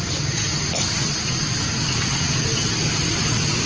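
Steady low outdoor rumble, with one sharp click about a second in.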